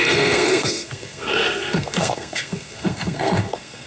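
A man's long breath out, fading away over about a second, as he strains to work a casting free of a silicone mould. It is followed by faint small clicks and rubbing from his hands handling the mould.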